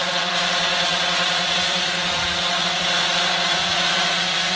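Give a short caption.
DJI Phantom 3 Standard quadcopter hovering.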